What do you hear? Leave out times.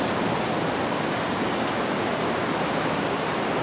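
Ocean surf breaking along a sandy beach: a steady, unbroken rush of waves.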